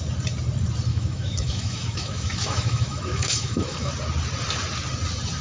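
Someone climbing barefoot on mangrove roots and thin trunks: scuffing and creaking of the wood, with one sharp knock about three seconds in.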